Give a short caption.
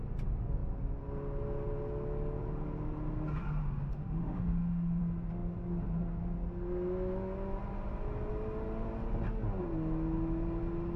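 Alfa Romeo 4C race car's turbocharged four-cylinder engine heard from the cockpit at full throttle, its pitch climbing slowly through each gear and dropping sharply at each upshift.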